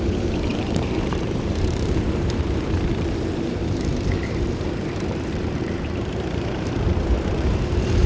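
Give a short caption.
Several Honda cadet kart engines, small single-cylinder four-strokes, droning as the karts race past.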